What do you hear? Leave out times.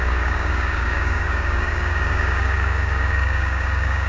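Paramotor engine and propeller running steadily in flight, heard close up from the harness.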